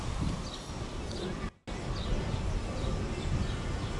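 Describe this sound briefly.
Wind buffeting the microphone as a rough, gusty rumble, with small birds chirping repeatedly in the trees overhead.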